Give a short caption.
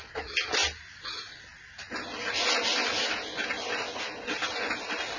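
Small craft iron handled and pressed over a starched fabric strip on a table.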